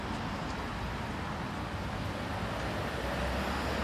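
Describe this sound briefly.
Outdoor market street ambience with a motor vehicle passing close by.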